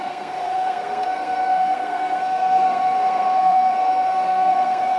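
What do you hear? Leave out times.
Paul O. Abbe RB-15 ribbon blender running empty: its 7.5 hp SEW-Eurodrive gear motor drives the double-spiral ribbon with a steady mechanical whine on a few held pitches.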